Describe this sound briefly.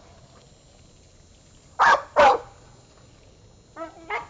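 A dog barking.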